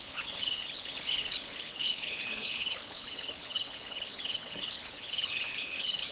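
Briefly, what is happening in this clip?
Wetland ambience: a steady, evenly pulsing high-pitched chorus of calling animals.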